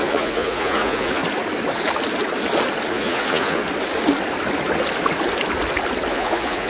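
Creek water rushing steadily over rocks, an even hiss of flowing water.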